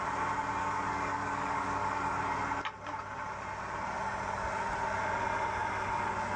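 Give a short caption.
Crab boat's hydraulic pot hauler pulling a crab pot's line up over the drone of the boat's engine.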